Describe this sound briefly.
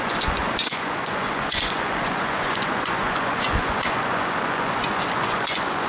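A folding bucksaw being handled and set up, giving about ten sharp, irregular clicks and light metallic ticks over a steady outdoor hiss.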